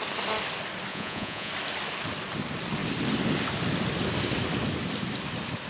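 Wind buffeting the microphone: a steady rushing with irregular low rumbling gusts that grow stronger near the end.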